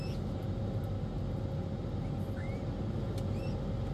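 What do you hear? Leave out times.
Airbus A320neo cabin noise at an over-wing window seat during the climb after takeoff: the engines' steady deep roar, with a steady hum running through it and a few faint, short high squeaks.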